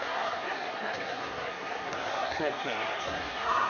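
Sneakers stomping and thudding on a hardwood gym floor as players try to burst balloons underfoot, with a crowd shouting over it.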